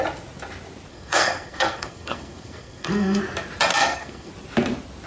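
The detachable cover of a hot water dispenser's drip tray being handled and fitted back onto the tray, giving several sharp clicks and knocks a second or so apart.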